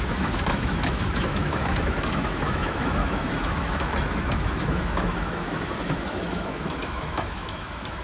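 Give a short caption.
Narrow-gauge train pulled by the Quarry Hunslet saddle-tank steam locomotive "George B" moving off and rolling past close by, its steel wheels clicking over the rail joints.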